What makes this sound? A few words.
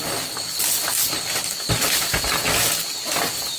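bamboo knocking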